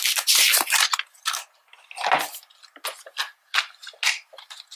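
Rustling as a black phone case is drawn out of its foam packing, then a knock a little over two seconds in and a string of small clicks and taps as the plastic case is pressed onto an iPhone 15 Pro Max.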